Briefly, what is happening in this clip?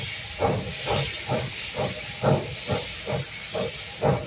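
1937 Porter 0-4-0T steam locomotive working slowly forward with its cylinder drain cocks open: a steady rhythm of exhaust chuffs with steam hissing from the cocks on each beat. The open cocks are blowing condensed water out of the cylinders.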